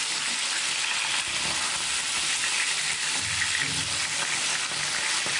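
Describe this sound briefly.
Pomfret fish frying in hot mustard oil in a non-stick pan: a steady, loud sizzle while a spatula turns the pieces.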